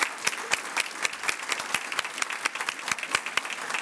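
An audience applauding: many hands clapping in a steady, dense patter.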